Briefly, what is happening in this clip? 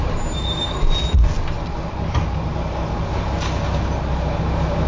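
Kanto Railway diesel railcar heard from inside the driver's cab, its engine and running gear giving a steady low rumble as it moves slowly along the track.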